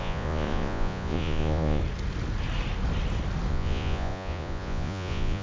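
Wind rushing over the microphone of a camera on a moving bicycle: a steady low rumble.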